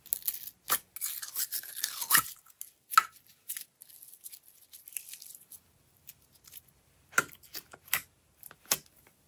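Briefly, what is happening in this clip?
Sticky glitter slime being squeezed out of small plastic cups and handled, making irregular crackles, clicks and pops in clusters with short quiet gaps between them.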